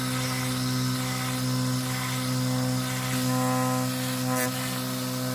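Small brushed DC motor running on 12 volts and spinning a homemade two-blade plastic-bottle propeller: a steady, even hum. A single brief tick comes near the end.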